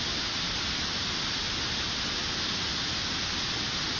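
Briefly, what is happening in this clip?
Steady rush of a mountain stream pouring over a low concrete weir: an even, unbroken hiss of falling water.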